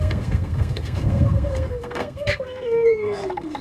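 A person's voice singing one long held note that wavers and then slides down in pitch near the end, with a few light knocks behind it.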